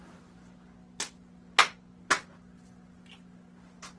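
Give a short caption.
Hands slapping and clapping together in a two-person handshake routine: about half a dozen sharp slaps at uneven intervals.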